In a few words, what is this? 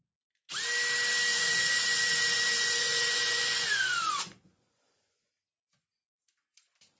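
drill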